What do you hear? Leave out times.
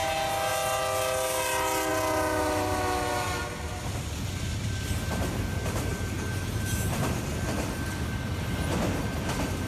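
Canadian National freight locomotive air horn blowing four blasts over the rumble of the approaching train.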